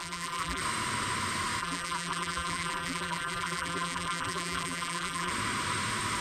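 Steady jet-turbine noise, mostly a high hiss with a thin constant whine on top, fading in over the first half-second and then holding level.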